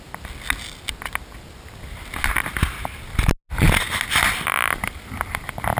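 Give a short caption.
Hiking footsteps crunching and scraping on a rocky, gravelly mountain path close to the microphone, with irregular sharp clicks of boots or gear on stone.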